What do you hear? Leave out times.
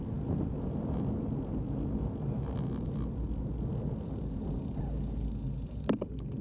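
Steady wind rumble on the microphone and tyre noise from a bicycle rolling along a tarmac road.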